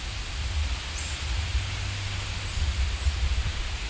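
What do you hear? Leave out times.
Outdoor ambience: a low, uneven rumble under a steady high hiss.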